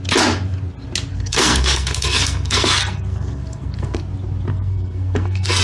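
Clicks and knocks of a hand and tool against the plastic air filter box of a scooter. Near the end a cordless driver whirs briefly on a cover screw.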